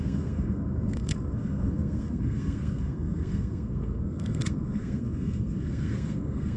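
Steady low rumble of outdoor background noise, with a few sharp clicks: one a little under one and a half seconds in and a quick pair around four and a half seconds in.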